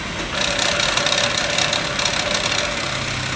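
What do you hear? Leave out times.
Desktop FDM 3D printer printing: its stepper motors whir and buzz in shifting tones as the print head traces back and forth, laying down plastic layer by layer.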